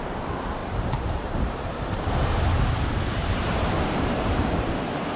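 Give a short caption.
Ocean surf washing onto a sandy beach in a steady, continuous wash, with wind buffeting the microphone in gusty low rumbles.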